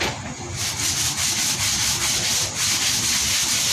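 Paint roller with wet paint being worked back and forth over a drywall wall: a steady, rasping rub in quick, repeated strokes.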